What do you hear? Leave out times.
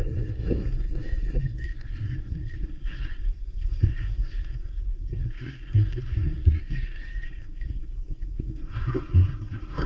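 Seawater sloshing and gurgling, heard muffled from just below the surface, over a steady low rumble. Patches of hissier splashing come and go.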